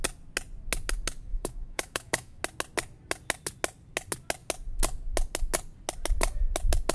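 Bundled-rod drumsticks tapping out a quick improvised rhythm of sharp clicks: one hand keeps a steady beat while the other fills in sixteenth-note syncopations. Dull low thumps join in from about four and a half seconds in.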